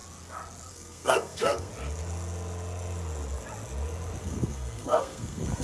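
A dog barking three times: twice in quick succession about a second in, then once more near the end. Underneath is a low steady hum that swells and bends in pitch in the middle.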